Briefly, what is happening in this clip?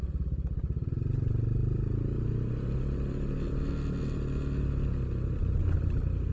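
Yamaha Aerox 155 scooter's single-cylinder four-stroke engine running loud under the rider, its exhaust note climbing and dropping in pitch several times as the throttle is opened and eased.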